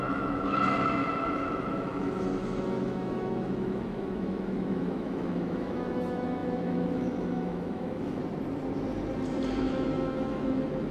Dox, inside the installation
Recording from the exhibition Blood, Sweet, Tears by Douglas Gordon in DOX Center. Soundtrack of Bernard Hermann for the Hitchcock cult film Vertigo, mixed with regular call of crows in the TV monitors.
26 July 2009